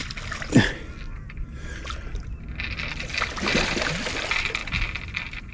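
A hooked eel thrashing at the water's surface, splashing hardest about three and a half seconds in. A short, loud sound that falls in pitch comes about half a second in.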